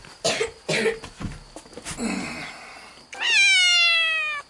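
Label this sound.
cat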